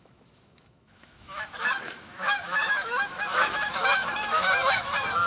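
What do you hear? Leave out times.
A flock of geese flying overhead, many birds honking at once in a dense, overlapping chorus.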